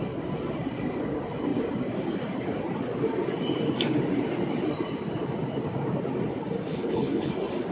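MTA VacTrak track-vacuum train running, a steady dense rushing noise with a high hiss, as it sucks debris out of the subway storm drains.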